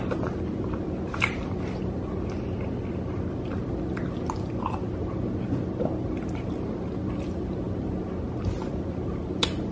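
A person eating pasta from a bowl with a fork: quiet chewing, with a few sharp clinks of the metal fork against the ceramic bowl, the loudest about one and a half seconds in and near the end. A steady low hum runs underneath.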